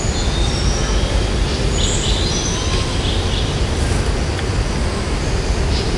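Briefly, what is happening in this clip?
Outdoor woodland ambience: scattered short, high-pitched chirps over a steady low rumble.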